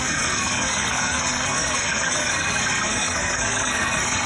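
Truck-mounted water well drilling rig running steadily while drilling a borehole, a constant engine and machinery noise with no pauses.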